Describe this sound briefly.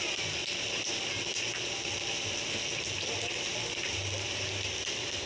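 Meat slices sizzling on a Korean BBQ hot-pot grill.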